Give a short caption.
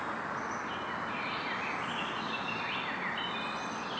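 Evening forest ambience: many birds chirping and calling, short scattered calls overlapping throughout, over a steady rushing background.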